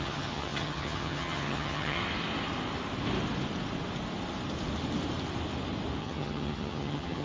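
Steady rush of wind and rain in a thunderstorm, with a low rumble throughout.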